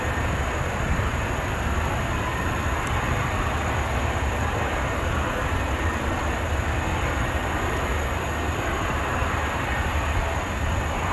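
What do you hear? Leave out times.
Boeing 747-245F freighter's engines running at taxi power as it rolls along: a steady, unbroken rumble.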